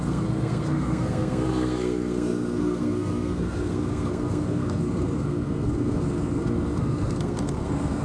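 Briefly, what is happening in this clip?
Steady road and wind rumble on a bicycle-mounted camera riding through city traffic.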